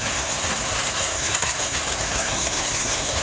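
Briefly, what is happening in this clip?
Vintage John Deere tractor engine running steadily under load while it pulls a corn binder through standing corn, mixed with the clatter of the binder's chains and packers.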